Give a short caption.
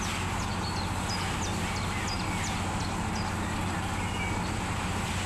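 Chicken pieces cooking in a stainless steel pot on a gas stove: a steady low rumble with scattered light ticks and a few short high chirps.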